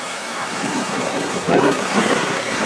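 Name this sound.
wind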